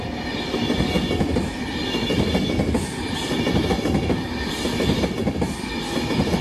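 Class 390 Pendolino electric train passing close by at speed: a loud, steady rush and rumble of its wheels on the rails, with a faint regular beat about once a second as the carriages go by.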